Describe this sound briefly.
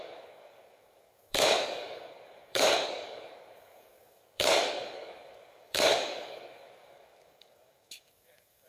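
Handgun shots.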